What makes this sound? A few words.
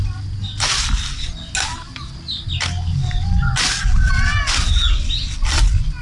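hoe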